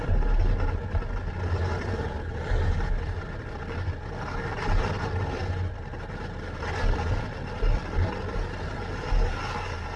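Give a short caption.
Kawasaki motorcycle engine running under way along a road, heard from a helmet-mounted microphone, with heavy, uneven wind rumble over it.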